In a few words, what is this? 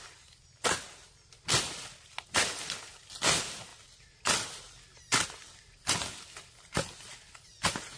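impacts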